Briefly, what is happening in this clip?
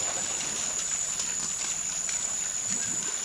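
Steady high-pitched drone of a rainforest insect chorus, with faint scattered clicks and wet squelches as an African forest elephant's feet pull through soft mud.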